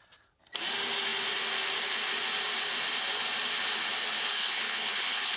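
Ryobi cordless drill starting about half a second in and running steadily at full speed with a constant whine. It is driving a black oxide bit through the steel pillar of a shipping container, the hole oiled with 3-in-1 oil.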